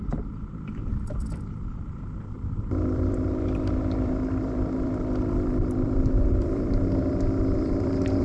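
Bow-mounted Minn Kota electric trolling motor running with a steady hum that comes on suddenly about two and a half seconds in, over a low rumble.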